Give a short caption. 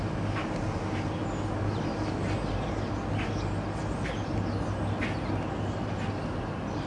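Outdoor ambience: a steady low hum and hiss with frequent short, high bird chirps scattered throughout. The cruising airliner itself is not heard.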